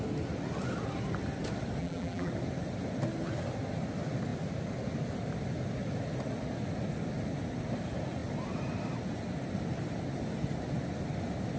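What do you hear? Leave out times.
Steady rushing noise, with a few brief rising-and-falling whines from the electric motors of RC scale crawlers as they climb over rock.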